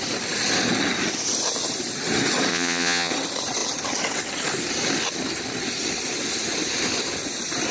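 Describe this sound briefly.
A board riding in a halfpipe: a steady rushing, scraping noise that rises and falls in waves.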